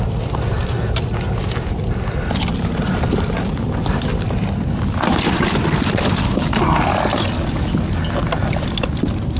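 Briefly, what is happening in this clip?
A climber moving over rock: scuffs and scrapes of boots and hands on the stone, in several bursts.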